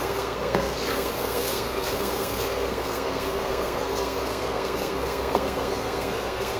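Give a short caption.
Sardine, onion and chilli paste frying in a nonstick wok: a steady sizzle, with a few light knocks of a wooden spatula as it is stirred.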